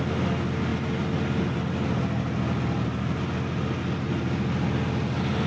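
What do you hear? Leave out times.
Sonalika DI-50 RX tractor's diesel engine running steadily while the tractor drives, heard close up from the driver's seat.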